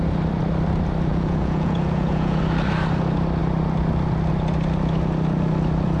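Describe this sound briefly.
Motorcycle engine running at a steady cruise, a constant low hum, with wind and road noise and a few brief rushes of louder noise.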